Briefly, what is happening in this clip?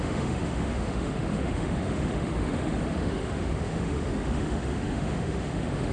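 Churning white-water wake of a navy ship running at high speed, a loud, steady rush of water with no let-up.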